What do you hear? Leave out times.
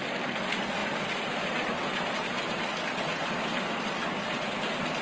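Steady rushing noise with no pitch, unchanging throughout.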